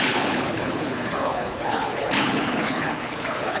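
Agility teeter board banging down under a dog's weight just after the start, followed by a second sharp thump a little over two seconds later. People talk throughout.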